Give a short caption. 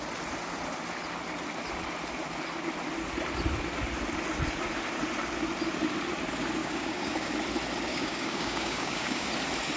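Water running steadily down a small rock-lined stream, splashing over the stones in a continuous rush.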